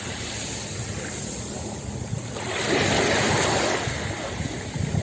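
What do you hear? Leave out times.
Small sea waves lapping onto a pebble beach.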